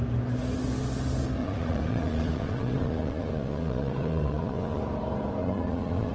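A steady motor hum with several held tones, and a short burst of hissing about half a second in.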